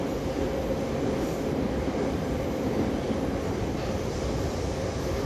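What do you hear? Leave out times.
An 81-717.5/714.5 "Nomernoy" metro train running through a tunnel, heard from inside a passenger car: a loud, steady rumble of wheels and running gear.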